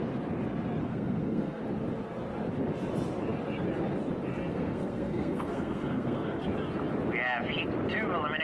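Distant stock outboard racing engines of hydroplanes running out on the lake, a steady drone mixed with wind on the microphone.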